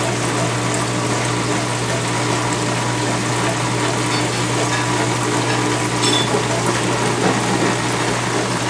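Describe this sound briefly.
Reef aquarium's water circulation running: a steady rush of moving water with a constant low pump hum underneath.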